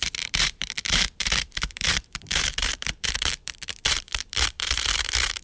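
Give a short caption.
Black Velcro hook tape being slowly peeled off an orange loop-fabric pad: a loud, dense, crunchy crackle of hooks tearing free from the loops.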